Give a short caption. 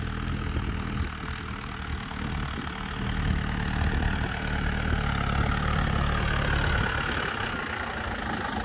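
Modified Willys-style jeep's engine running steadily as it tows a harrow across a field, growing louder as it drives toward and close past the listener.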